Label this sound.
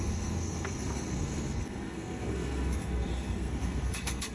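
street traffic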